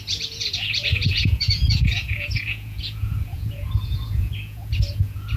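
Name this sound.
birds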